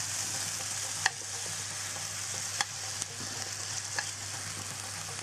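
Pieces of beef fillet sizzling as they sear in a hot frying pan, a steady hiss. A few sharp clicks of metal tongs against the pan as the meat is turned.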